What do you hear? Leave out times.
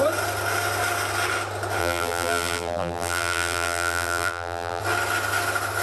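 Band saw converted from a metal-cutting saw, motor humming steadily while its blade rasps through a wooden board in short cuts with brief pauses. The owner finds it runs at only about 1800 rpm, too slow for wood.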